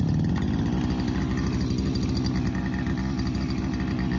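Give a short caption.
Husqvarna 541RS brush cutter's 41 cc two-stroke engine being pull-started for a test run.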